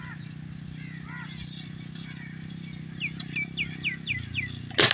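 A small bird gives a quick run of about seven short, falling chirps. Then, near the end, comes a single sharp air rifle shot, the loudest sound.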